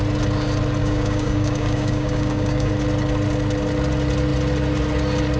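Sieg C2 mini lathe running with a four-jaw self-centering chuck spinning, a steady machine hum made of several constant tones. The lowest part of the hum shifts slightly about three and a half seconds in.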